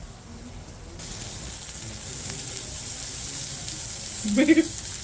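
Pupusa frying on a hot griddle: a steady sizzling hiss starts suddenly about a second in and keeps on. A short vocal sound is heard near the end.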